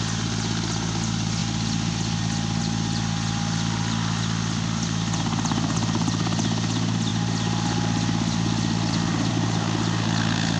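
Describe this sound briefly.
Ambulance helicopter running steadily on the ground: a loud, constant low engine and rotor hum.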